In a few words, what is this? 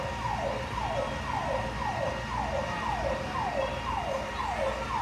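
siren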